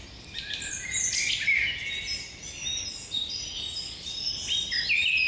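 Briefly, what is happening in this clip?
Songbirds singing and chirping in a busy chorus of short, quick notes and fast runs of repeated down-slurred notes, with no pause.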